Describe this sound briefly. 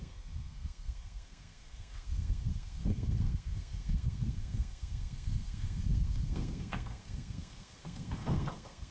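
A heavy maple log being rolled and pushed up a wooden plank ramp into a pickup truck bed.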